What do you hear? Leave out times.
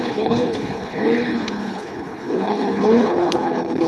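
BMW M57 diesel straight-six in an off-road competition vehicle, revved in repeated throttle bursts: the pitch rises and falls several times.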